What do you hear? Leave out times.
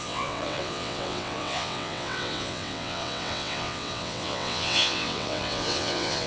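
Jet airliner engines running steadily, with people talking over them.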